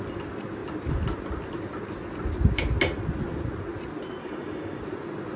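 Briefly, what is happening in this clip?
A metal spoon stirring in a glass mug, with light clinks against the glass.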